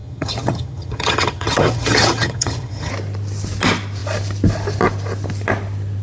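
Rustling and crinkling as a cross-stitch kit's packaging and stitched fabric are handled and pulled out, with three sharp clicks or taps in the second half.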